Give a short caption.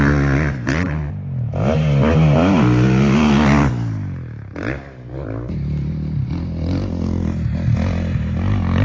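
Husqvarna motocross bike's engine being ridden hard around a dirt track, revving up and backing off over and over, its pitch rising and falling with each burst of throttle.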